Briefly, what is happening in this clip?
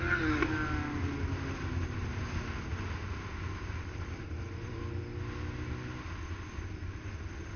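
Motorcycle engine running on the move, its pitch rising and stepping with throttle and gear changes.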